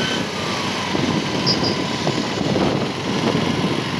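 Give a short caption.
Steady road and wind noise from riding along in city traffic.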